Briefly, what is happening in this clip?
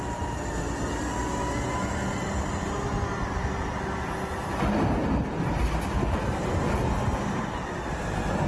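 Caterpillar 990 wheel loader's diesel engine working under load while it lifts and tips a bucket of material into a truck trailer.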